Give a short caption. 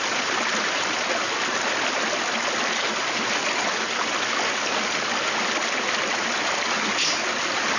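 A stream flowing: a steady, unbroken rush of water.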